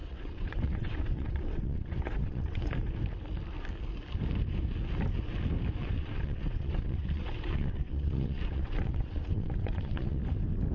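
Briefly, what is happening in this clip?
Wind buffeting the microphone of a rider-mounted camera on a moving mountain bike, with the tyres running over a dirt trail and frequent small rattles and clicks from the bike over bumps.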